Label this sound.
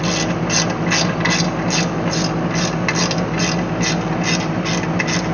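ratchet wrench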